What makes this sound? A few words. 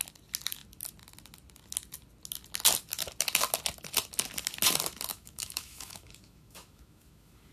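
card pack wrapper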